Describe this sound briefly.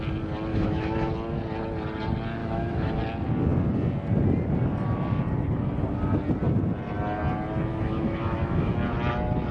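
The 3W 75cc two-stroke petrol engine of a large-scale RC Spitfire in flight, running steadily with propeller drone.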